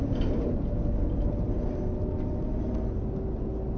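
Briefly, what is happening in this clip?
Irisbus Crealis 18 GNV articulated gas-powered bus under way, heard from on board.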